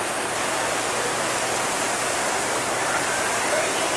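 Steady rushing noise of wind and of sea water churned up by a moving cruise ship.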